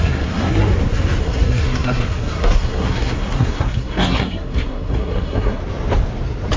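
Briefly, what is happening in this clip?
Narrow-gauge steam train's carriages running along the track: a steady rumble with scattered sharp clicks and clacks of the wheels over the rails.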